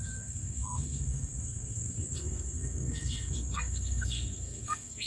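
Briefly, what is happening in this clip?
Outdoor birdsong.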